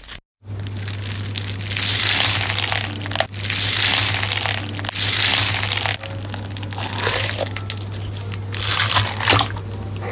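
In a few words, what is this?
slime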